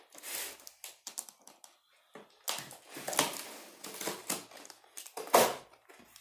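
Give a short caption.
Flimsy cardboard mailing box being slit open with a blade and its top pulled apart.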